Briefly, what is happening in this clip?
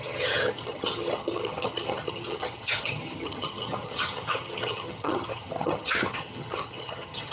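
Close-miked chewing of soft, wet food (rice and beans porridge).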